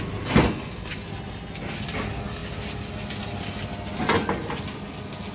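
A steady low hum with a few sharp knocks over it, the loudest about half a second in and weaker ones near the middle and near the end.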